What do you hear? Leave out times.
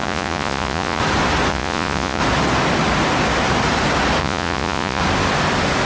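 Steady rain falling on wet paving, a constant hiss, with the low rumble of street traffic underneath.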